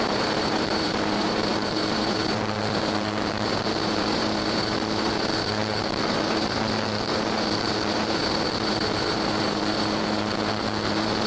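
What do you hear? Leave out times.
Electric motor and propeller of a Durafly Tundra RC plane recorded on board in flight: a steady buzzing hum with a thin high whine over wind noise.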